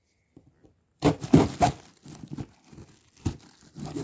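Packing tape being ripped off a cardboard shipping box in several short tearing pulls, the loudest about half a second in.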